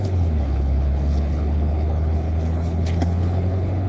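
A car running, heard from inside the cabin as a steady low rumble.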